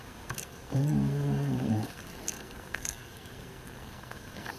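A brief low hummed voice sound, about a second long, starting about half a second in, with a few faint clicks around it.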